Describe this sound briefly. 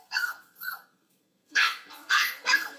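A small black-and-white puppy yapping at its own reflection in a mirror.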